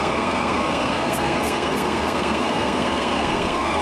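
Steady simulated jet engine and airflow noise from a Boeing 737-800 flight simulator's cockpit sound system: an even, unchanging rush over a low hum.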